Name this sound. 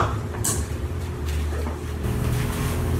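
kitchenware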